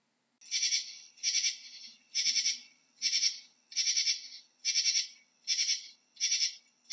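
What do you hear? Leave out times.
Katydid calling.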